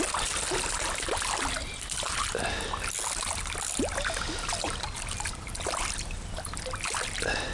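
Shallow stream water trickling and gurgling over stones, close by, with many small splashes and bubbling plinks scattered throughout.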